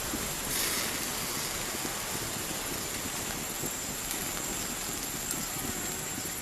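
Open wood-and-charcoal fire hissing and crackling steadily under chicken wings grilling on skewers, with a brief swell of hiss about half a second in and one sharp pop near the end.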